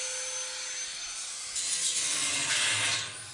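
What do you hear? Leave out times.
Electric angle grinder grinding at the foot of a steel railing post, with harsh grinding noise throughout.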